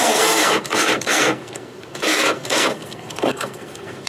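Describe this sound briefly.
Cordless drill driving screws through a metal mounting plate into a wooden beam.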